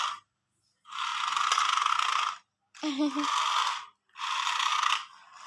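A toy remote-control car's small electric motor and plastic gears whirring in five short bursts of about a second each, starting and cutting off abruptly with silence in between as the remote's control is pressed and released.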